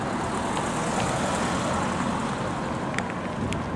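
Steady road traffic noise, an even rush of passing vehicles, with a couple of faint clicks near the end.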